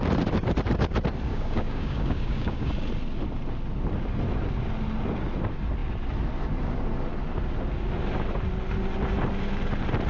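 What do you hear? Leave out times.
Heavy wind buffeting on the microphone at track speed, with an Audi RS3's turbocharged five-cylinder engine faintly heard underneath, its pitch rising and falling as the car accelerates and slows.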